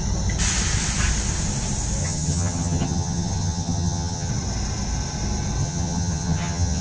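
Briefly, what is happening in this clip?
Mercedes-Benz Citaro G articulated city bus heard from inside the cabin, its diesel drivetrain giving a steady low rumble as it slows and stops.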